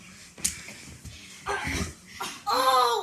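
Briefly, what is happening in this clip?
Boys laughing and giving high voice cries while wrestling.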